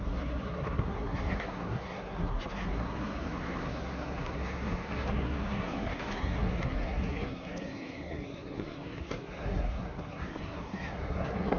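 The 3.6-litre V6 of a 2012 Jeep Wrangler Rubicon running at low revs as it crawls over sandstone ledges, heard from outside the vehicle.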